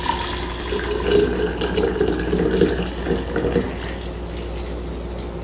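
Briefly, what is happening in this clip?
Freshly boiled maple syrup poured in a thin stream into glass jars.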